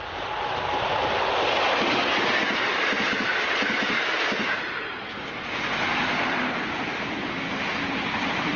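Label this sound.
passenger train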